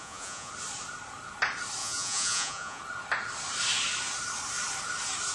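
Chalk scraping across a blackboard while a bell curve is drawn, a steady high scratchy hiss with a thin steady tone in it, and a sharp tap as the chalk meets the board about one and a half seconds in and again at about three seconds.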